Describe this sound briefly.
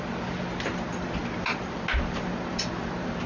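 Clicks and knocks of spice containers being closed and put away, about six in all.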